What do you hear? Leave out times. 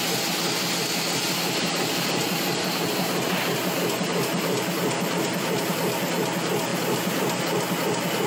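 Screw-making machinery running steadily in a factory, a fast, even mechanical clatter over a continuous hum.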